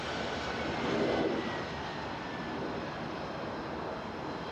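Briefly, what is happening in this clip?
Bombardier Challenger twin-turbofan business jet on final approach and landing, its engine roar building as it passes.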